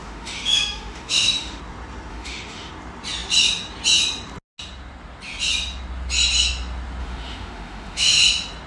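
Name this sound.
parrot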